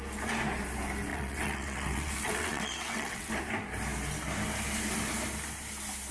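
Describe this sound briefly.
Doosan DX140W wheeled excavator's diesel engine running steadily while its bucket rakes through demolition rubble, with irregular crashes and clatter of broken brick, concrete and timber.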